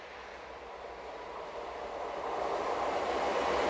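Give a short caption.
Train passing at speed.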